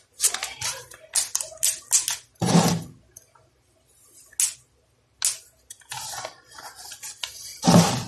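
Zip-lock plastic bag being pressed shut and handled: crinkling plastic with scattered sharp clicks and snaps from the zip seal. There are two longer rustles, about two and a half seconds in and again near the end.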